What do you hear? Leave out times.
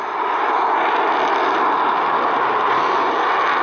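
MiG-29M2 fighter jet in display flight.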